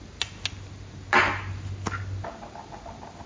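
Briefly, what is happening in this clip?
A few light clicks and taps of a metal spatula against a small plastic cosmetic pot.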